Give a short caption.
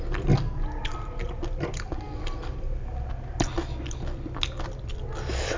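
Chewing and crunching a dahi puri, a crisp fried puri shell filled with yogurt and chutney, with many small wet mouth clicks and a few louder crunches.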